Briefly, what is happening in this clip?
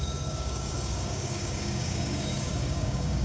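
Union Pacific freight train passing close by with a steady, loud rumble.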